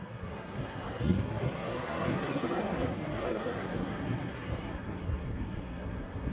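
Street traffic: a large vehicle passes by, its engine note swelling to a peak about halfway through and then fading. Wind buffets the microphone with low thumps near the start and again near the end.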